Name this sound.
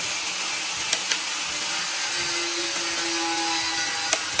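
ratchet wrench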